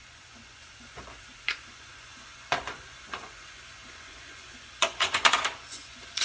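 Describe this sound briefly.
Kitchen knife cutting cooked chicken thighs into chunks on a cutting board. A few scattered knocks come first.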